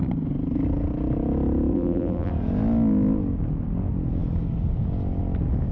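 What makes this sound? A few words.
dirt bike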